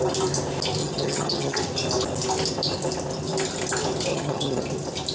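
Water running, with irregular drips and small clicks.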